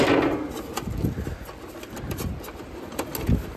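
Wind buffeting the microphone in a low, uneven rumble, with scattered small clicks and rustles of a hand handling wiring inside the heat pump's outdoor unit.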